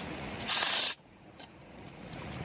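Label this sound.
pneumatic wrench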